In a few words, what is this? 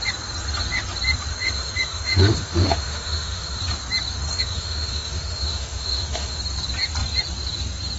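insects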